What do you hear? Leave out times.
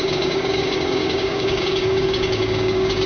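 Two-stroke dirt bike engine running steadily.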